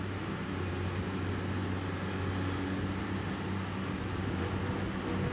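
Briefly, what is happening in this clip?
Caterpillar hydraulic excavator's diesel engine running steadily under load while it tears down brick walls.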